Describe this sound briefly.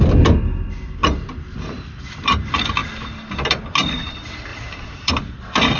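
Bungee installation tool knocking and clicking against the landing-gear fitting of an Aviat Husky as it is spun to wind a shock-cord bungee into place. About ten irregular sharp knocks.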